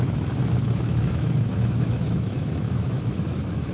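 Fuel-injected nitro A/Fuel dragster engine idling, a steady low rumble.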